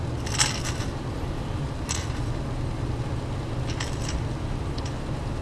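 Light metallic clinks in three short clusters, the first about half a second in, over a steady low hum.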